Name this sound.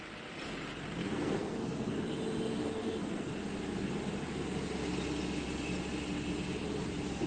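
excavator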